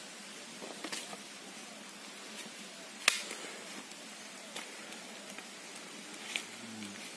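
Small wood fire burning around a green bamboo tube: a faint steady hiss with a few sharp crackling pops, the loudest about three seconds in.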